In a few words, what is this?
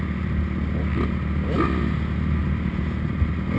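dirt bike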